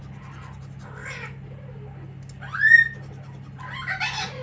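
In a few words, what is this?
parrot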